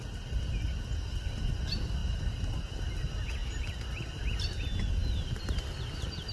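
Songbirds chirping over a steady low rumble, with a quick run of about eight short high notes near the end.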